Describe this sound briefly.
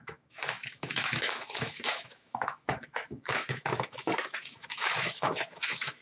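2018-19 Upper Deck Ice hockey card packs being torn open and their wrappers crinkled, with cards handled: irregular crackling and rustling in short bursts.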